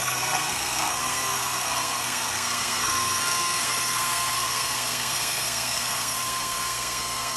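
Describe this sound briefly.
Walkera Lama 400 electric coaxial RC helicopter in flight, its motors and rotors giving a steady high whine.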